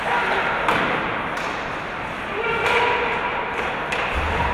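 Hockey play: scattered sharp knocks of sticks and puck, several in a few seconds, over a steady hubbub of distant voices.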